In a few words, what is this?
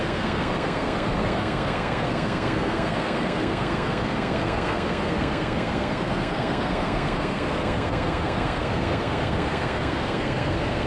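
river water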